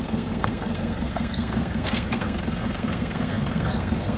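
Engine of an open safari game-drive vehicle running at idle with a steady low rumble.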